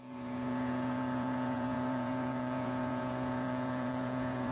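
Yamaha jet boat running at speed, its engine holding a steady drone over the rush of the water. The sound fades in over the first half second.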